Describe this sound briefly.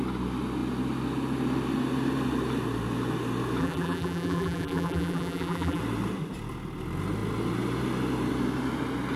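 JCB 3DX backhoe loader's diesel engine running under load as it digs and loads soil.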